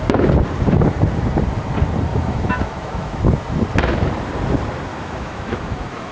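Aerial firework shells bursting at a distance: a string of booms and rumbles with sharp bangs, the sharpest about four seconds in and again near the end.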